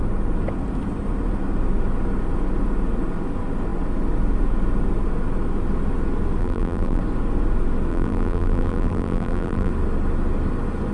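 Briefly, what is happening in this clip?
Steady low rumble of an idling vehicle heard from inside its cab.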